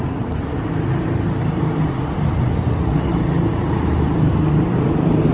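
Steady low rumble of road traffic, slowly growing a little louder.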